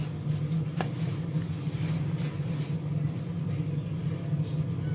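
Cake batter scraped from a bowl into a foil tray with a whisk: faint soft scraping over a low steady hum.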